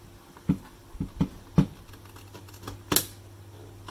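Sharp plastic clicks and knocks as a thin screwdriver pries at the clips of a Nescafé Dolce Gusto Lumio coffee machine's plastic housing, five or so in all, the loudest about three seconds in.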